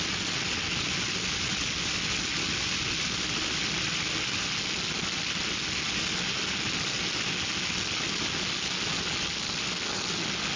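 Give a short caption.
Hurricane ultralight aircraft's engine and propeller running steadily in flight, heard from the open cockpit with a dense rush of wind over the engine note.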